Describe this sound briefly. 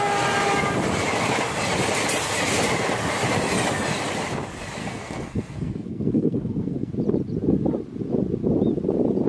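Passenger express hauled by a WAP-4 electric locomotive passing close by.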